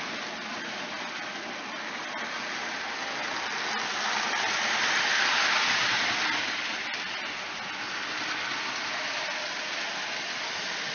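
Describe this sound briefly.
Marx No. 666 toy steam locomotive pulling its cars around tinplate O-27 three-rail track: a steady whirring rattle of the electric motor and wheels on the metal rails.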